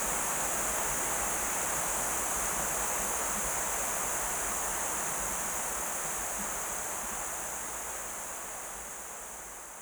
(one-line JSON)
{"title": "Кызылский, Республика Тыва, Россия - Eerbek valley.", "date": "2012-08-01 11:20:00", "description": "River, cicadas, birds.\nTech.: Senn. MKH-416, Marantz PMD-661.", "latitude": "51.77", "longitude": "94.15", "altitude": "810", "timezone": "Asia/Krasnoyarsk"}